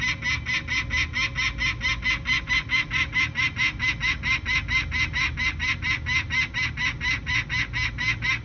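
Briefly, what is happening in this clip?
Peregrine falcon giving its harsh, rapid kak-kak-kak call.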